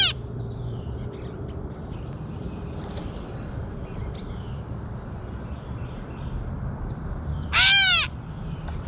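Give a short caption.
Wild birds calling at a backyard feeder.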